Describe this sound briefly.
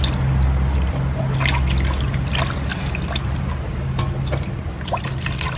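Water splashing and trickling as hands swish and lift herbs, lemongrass and other vegetables in an aluminium basin of washing water.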